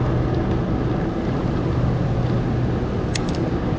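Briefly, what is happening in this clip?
Steady rush of air and tyre noise from a Specialized Stumpjumper mountain bike being ridden.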